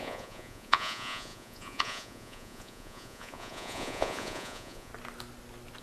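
A fork scraping and clicking on a plate while fried fish is cut up, with two sharper taps about a half and one and a half seconds in, then faint chewing.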